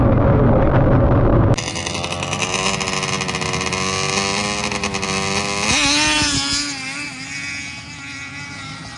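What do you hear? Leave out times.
Snowmobile engines in a drag race, in a series of short clips: the loudest is close up on a racing sled, and several times a sled launches with its engine pitch climbing sharply as it accelerates away.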